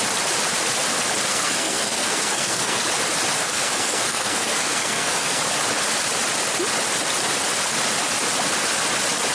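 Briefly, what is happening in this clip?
Small spout of stream water falling over a bank and splashing onto stones in a shallow pool: a steady, even rush and splash of water that does not change.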